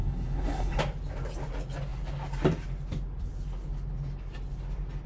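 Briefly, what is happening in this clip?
Gloved hands opening a cardboard trading-card box: about seven sharp, irregularly spaced taps and knocks of cardboard and a card holder being handled as the box is opened to show its foam insert, over a steady low hum.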